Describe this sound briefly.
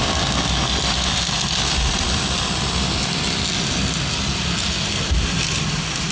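KATO N-gauge DE10 model diesel locomotive running slowly on the track.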